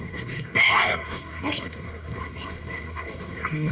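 Dogs in rough play, giving two short high-pitched yips: one right at the start and one about a second in.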